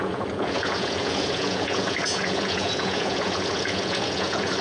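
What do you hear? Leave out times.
Rice and water boiling in an open kadhai: a steady bubbling with scattered small pops.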